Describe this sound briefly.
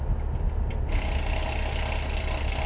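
Heavy-duty rotator wrecker's diesel engine idling steadily, with a higher hiss that comes and goes and a few sharp clinks of chain and hooks being handled on the boom.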